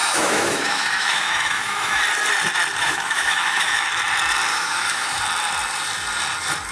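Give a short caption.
Electric blender running, chopping fresh tomatoes into a coarse pulp.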